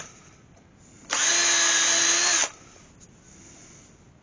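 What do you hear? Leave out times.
Electric hand drill with a small bit boring eye holes into a turned yew workpiece: four separate runs of its motor whine.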